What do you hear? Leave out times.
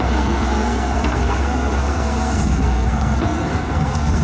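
Kobelco hydraulic excavator's diesel engine running steadily under load, its hydraulic tone shifting up and down in pitch as the boom and bucket move. The bucket scrapes and knocks through rocky soil.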